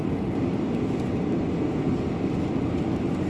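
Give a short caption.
Cabin noise of a four-wheel-drive vehicle climbing a snow-covered road: the engine running under steady tyre and road noise.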